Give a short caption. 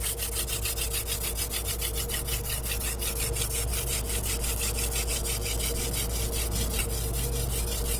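Wooden hand-drill spindle spun rapidly back and forth between the palms, grinding in the notch of a wooden hearth board.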